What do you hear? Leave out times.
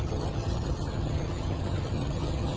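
Large passenger ferry underway, heard from its open deck: a steady low rumble with heavy wind noise on the microphone.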